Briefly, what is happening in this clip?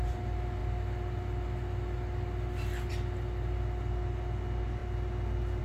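Steady low machine hum with a constant tone, like a fan or motor running.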